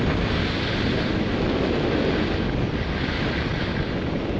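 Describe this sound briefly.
Wind rushing over a helmet-mounted camera's microphone while descending a ski slope at speed, mixed with the hiss and scrape of edges on groomed snow.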